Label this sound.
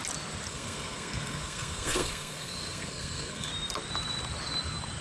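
knocks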